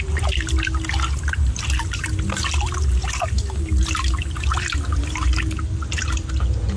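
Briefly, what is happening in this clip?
Water being scooped by hand and splashed over a baby monkey in a basin, with irregular small splashes and drips trickling back into the water, over a steady low rumble.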